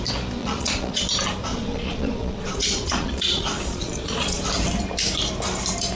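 Eating by hand from stainless steel plates: fingers mixing rice and chicken curry, with scattered small wet clicks and squishes of food and fingers against the metal.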